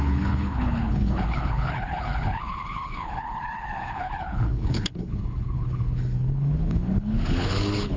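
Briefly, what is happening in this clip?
Turbocharged drift car's engine heard from inside the cabin, revving hard with the pitch climbing and falling as the car slides, with tyres squealing.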